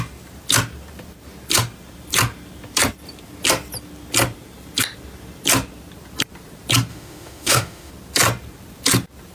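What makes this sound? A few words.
slime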